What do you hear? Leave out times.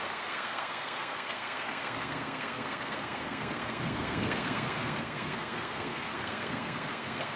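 Steady rain pattering on a tin roof, with water dripping off the roof edge.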